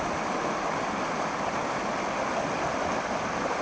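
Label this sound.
stream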